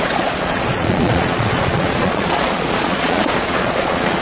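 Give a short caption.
Sea water rushing and splashing steadily along the bow of a sailboat under way, with wind on the microphone.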